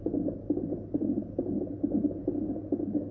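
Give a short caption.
Fetal heartbeat from a CTG monitor's Doppler speaker.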